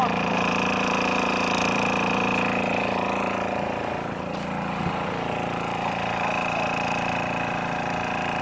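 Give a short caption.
A small wooden fishing boat's engine running steadily under way, a dense drone that holds one pitch throughout.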